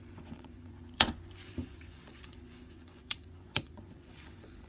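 Razor-blade knife cutting the nipple off a plastic pacifier: four sharp clicks and snaps of blade and plastic, the loudest about a second in, over a faint steady hum.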